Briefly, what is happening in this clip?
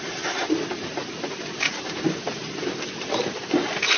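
Black felt-tip marker scratching faintly on paper in short strokes as circles are drawn.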